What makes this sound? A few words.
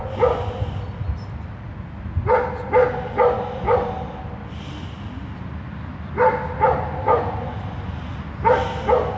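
dog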